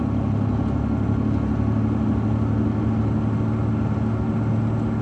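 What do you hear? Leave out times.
On-board sound of a 2007 MCI D4500CL coach's Caterpillar C13 ACERT straight-six diesel running under way, heard from inside the cabin as a steady low engine drone.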